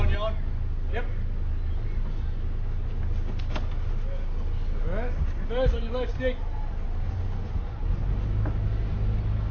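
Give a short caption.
A catamaran's inboard diesel engine running at low revs while manoeuvring into a berth.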